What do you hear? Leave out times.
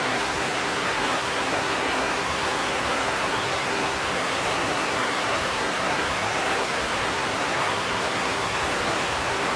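Waterfall pouring and crashing in a steady, loud, even rush of water that never lets up.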